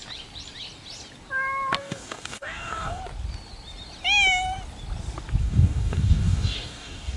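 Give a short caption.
Stray cat meowing.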